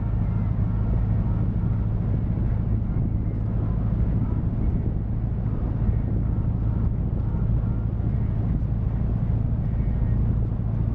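Trike engine running steadily at an even speed, heard from a camera mounted on the machine.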